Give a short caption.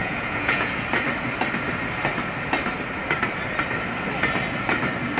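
Train of locomotive-hauled passenger coaches rolling steadily past, wheels clicking over the rail joints, with the steady rumble of the hauling diesel locomotives.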